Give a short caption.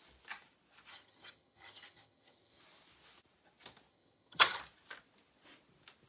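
Plastic circular cat track toy being played with: its ball rolling and rattling around the ring.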